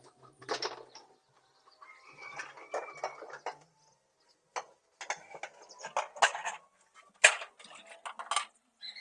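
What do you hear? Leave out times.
Chickens clucking on and off, mixed with the sharp knocks and clinks of plates being hand-washed in plastic basins.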